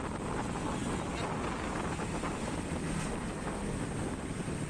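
Steady road noise from a moving column of motorcycles and cars: engines running and tyres on the road, with wind rushing over the microphone.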